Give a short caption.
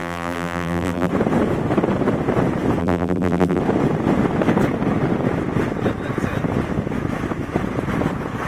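Vehicle running with wind buffeting the microphone while riding.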